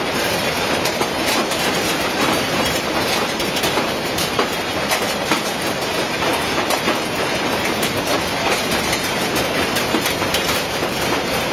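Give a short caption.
Grapefruit weight-grading line running: its conveyor of plastic fruit cups clattering steadily, with dense rapid clicking throughout.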